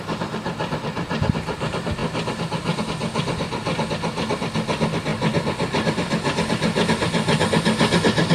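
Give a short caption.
A steam locomotive working a train toward the listener, its rapid exhaust beats growing steadily louder as it approaches.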